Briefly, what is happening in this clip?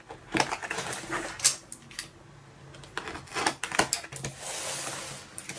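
Cardboard box being handled and opened on a wooden table: sharp clicks and knocks of cardboard and fingers.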